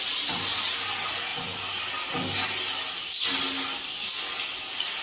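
Water spraying from a handheld shower head, a steady hiss as the shower is rinsed down, with two brief louder hits about three and four seconds in.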